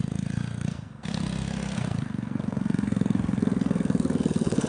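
Coleman B200R mini bike's single-cylinder four-stroke engine with a header pipe running as the bike rides toward the camera, getting louder near the end. A brief drop in the sound comes about a second in.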